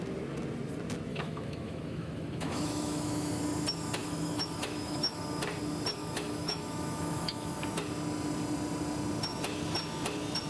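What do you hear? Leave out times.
Hydraulic forging press running.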